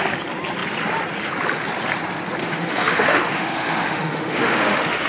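Small waves washing onto a sandy beach, the hiss of the surf swelling and falling every second or two.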